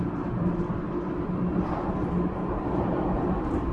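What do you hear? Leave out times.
Nankai 1000 series electric train running, heard from inside the car.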